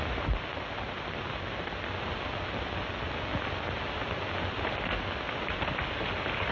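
Steady hiss and crackle of an old 1930s film soundtrack, with a low thump about half a second in and a few faint clicks later on.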